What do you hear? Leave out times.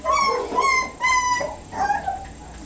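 Boxer puppy whining and whimpering.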